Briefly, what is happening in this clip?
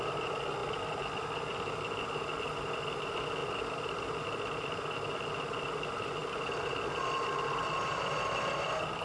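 Vertical milling machine with a roughing end mill side-cutting a bronze block.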